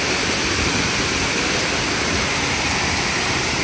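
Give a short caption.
Waterfall rushing steadily.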